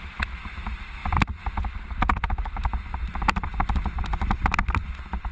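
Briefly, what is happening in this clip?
Mountain bike riding fast down a rough dirt trail: a steady low rumble of wind and rolling tyres, with frequent sharp clatters and knocks as the bike goes over bumps.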